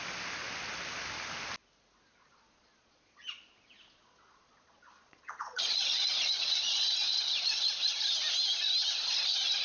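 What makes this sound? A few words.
galah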